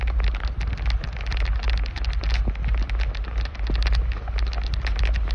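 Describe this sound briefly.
A horse walking on a dirt and rock trail, its hooves knocking in an irregular stream, under a steady low rumble of wind on the microphone.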